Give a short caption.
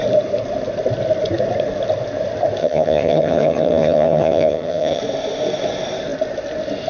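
Scuba diver breathing through a regulator: short hissing inhalations alternating with longer stretches of exhaled bubbles, about five breaths.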